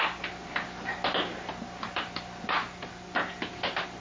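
Children's hands clapping together and slapping each other's palms in a hand-clapping game: a quick, uneven run of sharp claps, several a second.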